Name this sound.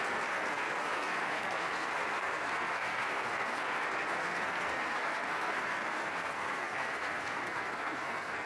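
applause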